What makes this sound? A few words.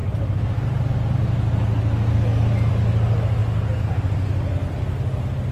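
car engine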